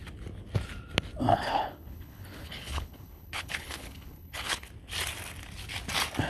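Irregular scuffing and rustling: footsteps on wooden deck boards and handling noise from the handheld camera as it is carried along the railing.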